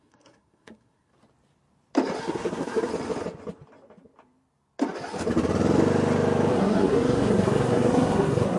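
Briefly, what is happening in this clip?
John Deere 100-series riding mower engine being turned over on its electric starter: two short bursts of cranking.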